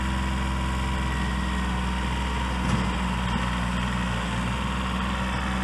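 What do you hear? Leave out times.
Kubota B7100 compact tractor's three-cylinder diesel engine running at a steady speed while the tractor is driven along.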